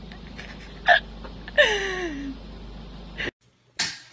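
A voice gives two short cries, the second sliding down in pitch. A steady background hum cuts out suddenly, and a brief burst of noise follows near the end.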